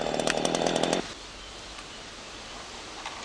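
Husqvarna chainsaw engine running steadily, cutting off abruptly about a second in, leaving only faint outdoor background.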